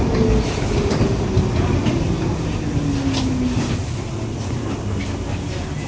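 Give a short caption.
New York City Subway R62A car braking into a station: the rumble of wheels on rail with scattered clicks, and a whine that falls steadily in pitch as the train slows.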